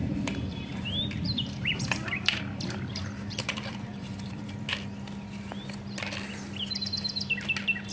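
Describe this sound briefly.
Small birds chirping repeatedly in short twittering phrases, over a steady low hum. Light sharp clicks of plastic toy plates being set down on concrete come at intervals.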